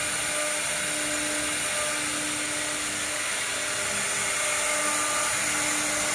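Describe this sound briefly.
Wood CNC router spindle running at high speed with a steady high whine while the bit routes a slot into a wooden board, over a low hum that pulses on and off.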